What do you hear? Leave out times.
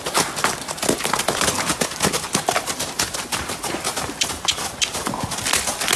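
Hoofbeats of two young horses trotting over snow-covered ground: an uneven patter of hoof strikes.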